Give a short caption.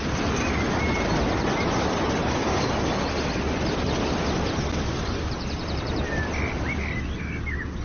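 Outdoor nature ambience.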